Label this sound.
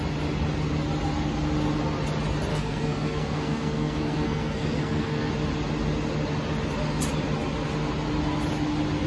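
machine hum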